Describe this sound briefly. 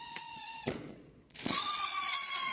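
Bright Star 'Send it! to the max' (BS8037) firework cake firing a series of whistling shots.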